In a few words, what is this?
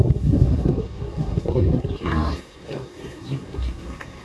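pig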